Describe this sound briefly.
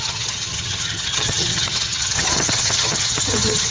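Coated fish steaks shallow-frying in a nonstick pan, sizzling steadily, with scattered clicks and scrapes of a wooden spatula against the pan as a steak is lifted to be turned.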